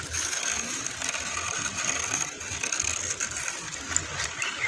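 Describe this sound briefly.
Wood fire crackling under a cooking pot, many small irregular snaps over a hiss, with firewood being shifted in the flames.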